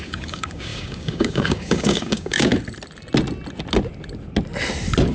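Irregular knocks, clatters and rattles of fishing gear handled against a plastic sit-on-top kayak, several sharp knocks about one and a half seconds in and again near the end.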